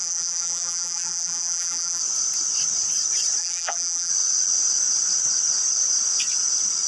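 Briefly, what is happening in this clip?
Night insects chirring in a steady, high chorus.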